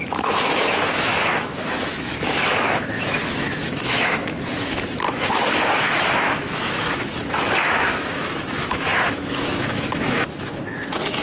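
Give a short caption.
Hands squeezing and crumbling chunks of sand and red dirt in a plastic tub, making gritty crunching and crackling in irregular bursts.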